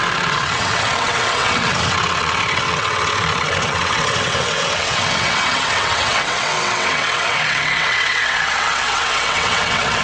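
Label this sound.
motor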